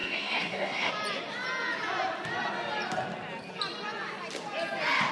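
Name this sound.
basketball game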